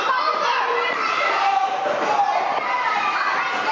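Children's voices overlapping as a group of young children shout and play in a large indoor gym.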